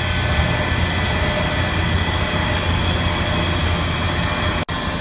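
Steady machinery hum with a hiss over it: a kitchen refrigeration compressor running.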